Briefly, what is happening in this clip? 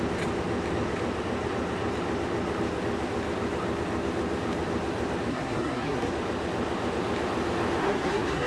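DXB-class diesel-electric locomotive standing at idle, a steady drone with a constant hum that does not change.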